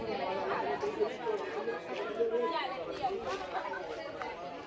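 Chatter of a group of teenagers talking over one another, with no single voice clear.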